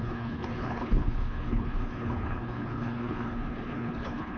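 A steady motor drone of several held tones, with a few short splashes of a paddle blade dipping into the water beside a stand-up paddle board.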